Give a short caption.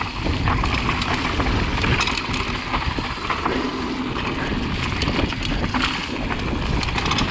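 Wind rushing over the camera microphone while a mountain bike rides fast down a dirt trail, its tyres rumbling over the ground, with frequent rattles and knocks from the bike over bumps.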